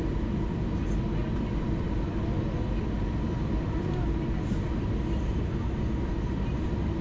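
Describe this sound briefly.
Steady cabin noise inside an Airbus A320neo on approach: a low rumble of engines and airflow with a thin, unwavering whine above it.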